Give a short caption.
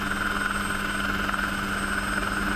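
Helicycle kit helicopter's Solar T62 turbine and rotor running steadily, heard from the open cockpit: a constant high whine over a low drone. The craft lifts off and hovers low.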